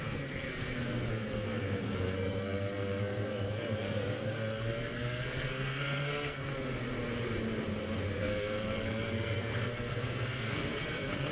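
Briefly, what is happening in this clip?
Club100 kart's 115cc TKM two-stroke engine at racing speed, heard onboard.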